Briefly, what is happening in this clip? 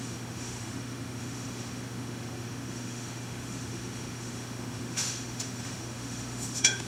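Steady low mechanical hum in the room.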